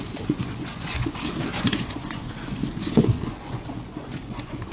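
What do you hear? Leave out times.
Group of golden hamsters feeding together on newspaper: a busy run of small irregular clicks and rustles from paws scrabbling over the paper and food being nibbled at a shared tray.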